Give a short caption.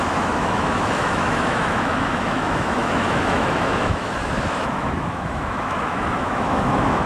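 Jet engines of a Boeing 737 MAX 8 running at takeoff thrust as it lifts off the runway.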